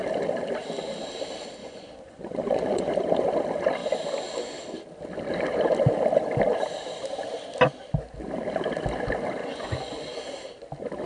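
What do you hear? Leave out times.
A scuba diver breathing through a regulator underwater. Each inhale is a short hiss, and each exhale is a burst of bubbling and gurgling.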